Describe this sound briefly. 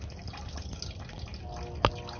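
Rain dripping and pattering on foliage and wet ground.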